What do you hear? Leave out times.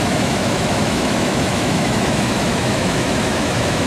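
Mountain waterfall cascading over rock steps: a loud, steady rush of white water.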